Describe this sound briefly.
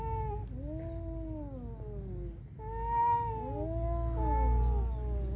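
Two domestic cats caterwauling at each other in a standoff: long, wavering yowls that rise and fall, from two voices, one higher than the other, overlapping almost without pause.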